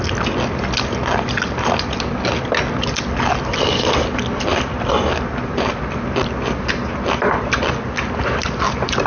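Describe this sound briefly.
People eating at a table: chewing and crunching, with irregular clicks and clinks of spoons and chopsticks against bowls and dishes.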